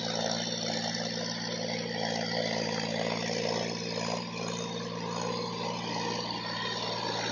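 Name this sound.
tractor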